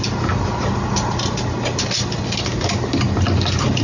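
Small scattered clicks and taps of a metal bolt and nut being handled and fitted into a 3D-printed plastic winch frame, with one sharper click about two seconds in and quicker clicking near the end.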